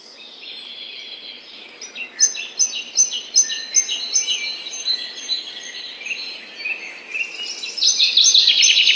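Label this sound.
songbird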